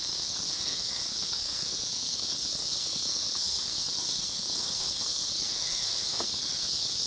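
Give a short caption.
Steady, dense insect chorus, a high continuous buzz that never lets up.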